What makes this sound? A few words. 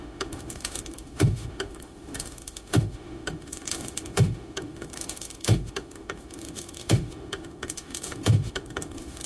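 soap cutter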